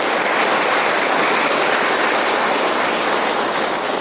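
Audience applauding steadily, a crowd clapping that slowly fades near the end.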